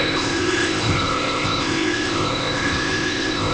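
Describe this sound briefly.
Stihl brushcutter cutting grass.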